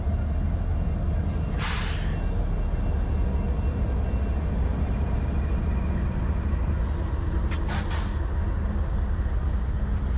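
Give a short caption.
Freight train with diesel locomotives rolling past at close range, a steady heavy rumble from the engines and cars.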